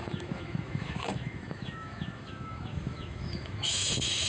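A small bird chirps faintly over and over. Near the end, a loud steady hiss of gas escaping from a miniature cooking stove starts as its knob is pulled off: a gas leak.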